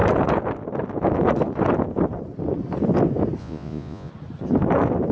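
Wind buffeting the phone's microphone in uneven gusts.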